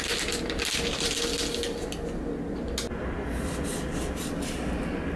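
Crisp rustling and clicking handling sounds, dense in the first two seconds, with a single sharp click about three seconds in and softer rustles after it, over a faint steady hum.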